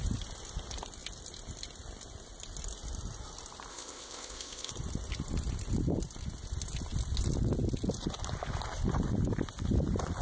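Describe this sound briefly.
Wind buffeting the microphone.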